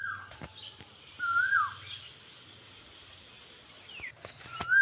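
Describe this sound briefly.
Birdsong.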